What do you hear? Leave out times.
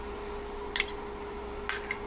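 A spoon clinking and scraping against a small ceramic bowl over a stainless steel pot as leftover sauce is knocked into a stew.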